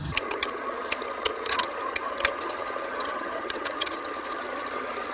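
Cardboard phone box and its paper inserts being opened and handled by hand: light rustling with many scattered small clicks and taps.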